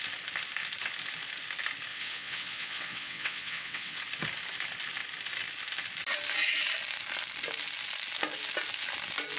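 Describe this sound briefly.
Metal knocks and clinks from tending the hearth fire.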